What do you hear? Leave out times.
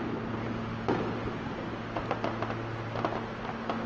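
Aerial fireworks shells bursting.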